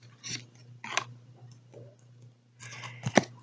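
A stack of glossy basketball trading cards handled in the hands, the cards sliding against each other. There are a few short, soft rustles, then a quicker cluster of crisp clicks and rustles near the end.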